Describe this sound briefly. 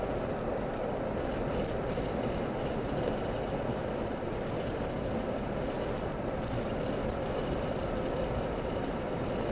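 Steady in-cabin driving noise of a car moving along a street: engine and tyre rumble with a band of road roar and no sudden events.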